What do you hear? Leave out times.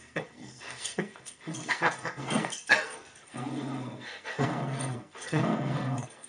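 Young beagle growling in repeated short bursts while biting, shaking and tugging at a fleece hand puppet.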